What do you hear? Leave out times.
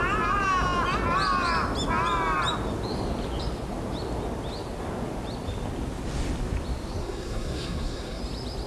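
Birds calling.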